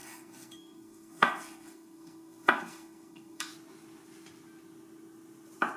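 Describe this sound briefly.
Cleaver slicing Chinese sausage on a wooden cutting board.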